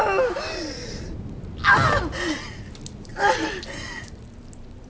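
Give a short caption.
A woman screaming and groaning in pain through a stillbirth labour, in about six separate cries with wavering pitch and short pauses between them.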